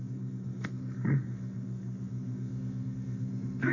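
Steady electrical mains hum with several evenly spaced overtones over faint hiss, the background noise of an old tape recording. A single sharp click comes about a second in, followed by a brief voice sound, and a man's speech starts again right at the end.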